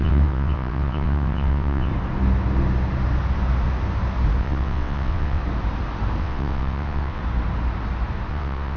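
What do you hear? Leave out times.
Steady rushing of shallow creek water.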